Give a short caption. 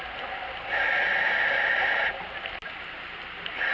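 Scuba diver breathing through a regulator underwater.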